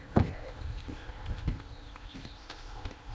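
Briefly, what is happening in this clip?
Footsteps on a wooden plank boardwalk.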